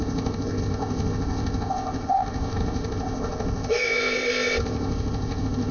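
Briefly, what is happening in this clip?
Class 08 diesel shunter's English Electric six-cylinder engine running with a steady low throb as it hauls coaches.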